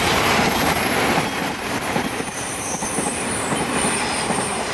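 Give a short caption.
Odakyu 3000 series ten-car electric train passing close at speed: a loud rumble of wheels on rail.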